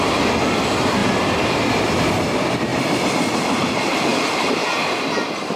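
Freight train of container wagons passing on the next track: a dense, steady rail noise that fades in the last second or so as the last wagons go by.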